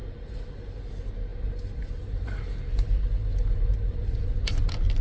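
Low rumble of a vehicle moving along a cobbled street, mixed with wind buffeting the microphone, growing steadily louder. A couple of sharp knocks come in the second half.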